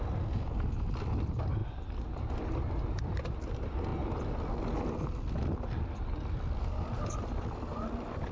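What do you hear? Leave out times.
Wind buffeting the microphone while an electric mountain bike rides a dirt singletrack, with steady tyre noise and frequent short clicks and rattles from the bike going over bumps.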